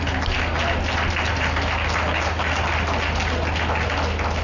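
Ringside audience applauding, a dense patter of many people clapping.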